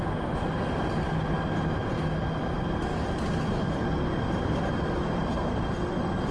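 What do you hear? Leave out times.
An MRT Jakarta Ratangga metro train runs into an underground station behind the platform screen doors.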